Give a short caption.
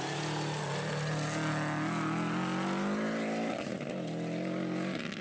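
Rally car engine on a gravel stage at full throttle, its pitch climbing and dropping again and again as it shifts gears and lifts off for corners, with gravel spraying from the tyres.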